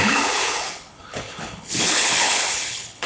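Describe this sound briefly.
A man breathing hard while squatting with a cinderblock.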